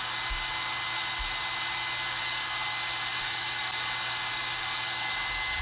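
Small hand-held hair dryer running steadily on its high setting, a loud even rush of air with a thin high whine, drawing just over 11 amps.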